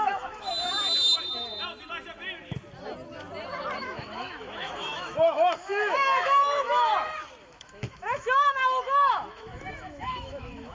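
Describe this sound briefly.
Players and coaches shouting and calling out to each other during play.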